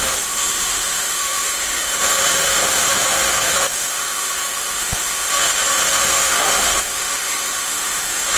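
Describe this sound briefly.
Band saw blade cutting rubberwood logs into boards.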